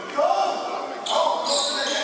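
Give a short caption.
Basketball game on a hardwood gym floor: the ball bouncing, sneakers squeaking in short high chirps and players shouting, echoing in a large hall.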